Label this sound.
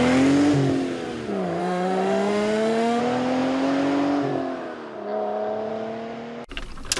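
car engine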